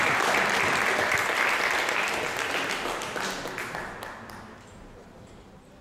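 Audience applauding, the clapping loud at first and then dying away over the last few seconds.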